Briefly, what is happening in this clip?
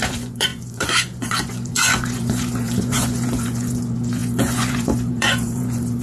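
Utensils clicking and scraping against dishes as food is handled, a scattering of sharp clicks over a steady low hum.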